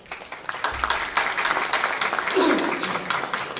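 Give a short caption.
Audience applauding.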